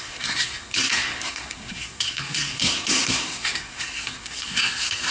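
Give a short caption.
Plastic fashion dolls being handled on their clear plastic stands: irregular clicks and taps of plastic on plastic, with hair and clothes rustling, in short flurries. A few dull knocks come in between.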